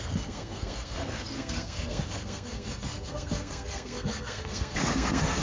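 Yellow plastic jerrycan being scrubbed by hand with a bunch of grass: irregular rubbing and scraping on the plastic, with a louder swish of noise about five seconds in.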